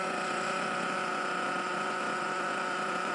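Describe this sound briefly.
Small nitro engine of an HPI Trophy Truggy 4.6 RC truck idling steadily during its break-in (running-in), with only small shifts in pitch.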